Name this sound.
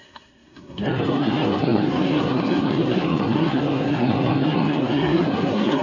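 blower fan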